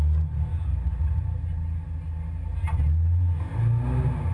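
Pinzgauer off-road vehicle's engine and drivetrain running under way, heard from the open rear bed as a low rumble that dips and swells. A single sharp knock sounds about three seconds in.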